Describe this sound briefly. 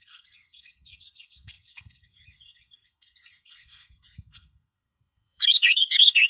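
Sooty-headed bulbul singing in full voice.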